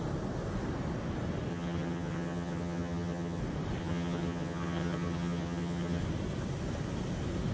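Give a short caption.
Ocean surf breaking on a sandy beach, a continuous rushing wash of waves, with wind on the microphone adding a low rumble.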